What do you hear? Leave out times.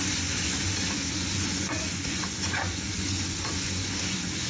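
Beef chunks with onion and chilies sizzling in a hot oiled pan, with a steady hiss. A spatula stirs them, clicking and scraping against the pan now and then.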